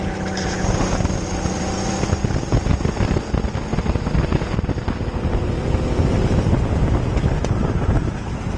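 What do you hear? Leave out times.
Racing kart's engine running hard under the driver, its pitch climbing slowly and dropping back several times, with heavy wind buffeting on the microphone.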